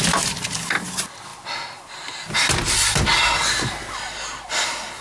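Jeep door being handled and slammed shut: two sharp bangs about half a second apart near the middle, after a few lighter clicks, with faint wavering tones behind.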